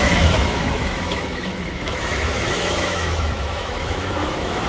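Volkswagen Touareg SUV's engine running as it drives across wet, muddy clay ground.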